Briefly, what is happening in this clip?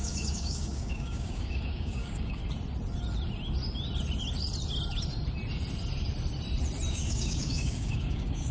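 Spring birds singing: short repeated phrases, trills and quick downward-sweeping notes come and go throughout, over a steady low background rumble.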